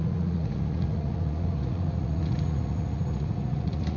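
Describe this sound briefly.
JR Hokkaido KiHa 40 series diesel railcar's engine running while the car stands still.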